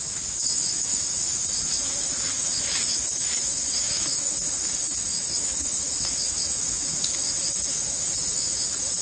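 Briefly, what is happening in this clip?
Insects chirring steadily at a high pitch.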